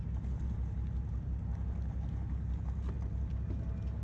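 Fishing boat's engine running steadily: a loud, low drone with an even throb, with a few faint clicks on top.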